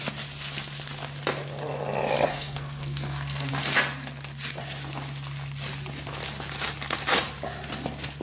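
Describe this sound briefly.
Plastic mailer bag and bubble wrap crinkling and rustling as a parcel is handled and unwrapped by hand, with a few sharper crackles.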